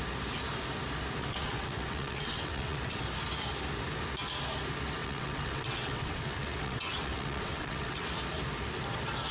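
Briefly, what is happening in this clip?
Metal spatula stirring thick sambal in a metal wok, with irregular clinks and scrapes of the spatula against the pan over a steady low hum.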